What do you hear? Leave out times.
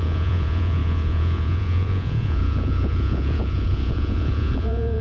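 Motorcycle engine running under way on a rough gravel road.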